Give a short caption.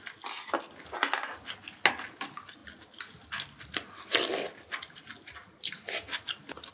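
Close-miked mouth sounds of someone eating braised short ribs and rice.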